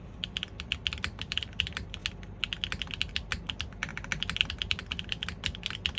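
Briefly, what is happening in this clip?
Continuous typing on a custom mechanical keyboard: a polycarbonate GAF 910 PC case, O-ring (gummy o-ring) mount, aluminium plate, factory-lubed Strawberry Wine V2 switches and GMK keycaps, with Sarokeys BCP switches on the spacebar, backspace, enter and shift.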